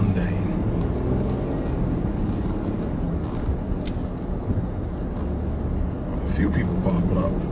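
Steady low road and engine rumble of a moving car, heard from inside the cabin.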